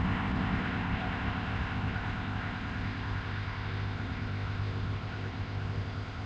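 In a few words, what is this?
diesel locomotive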